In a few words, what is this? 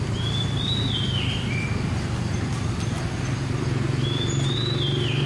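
bird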